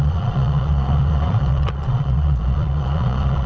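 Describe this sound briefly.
Steady wind and road rumble picked up by a camera mounted on a road bike riding at racing speed in a bunch, a constant low drone.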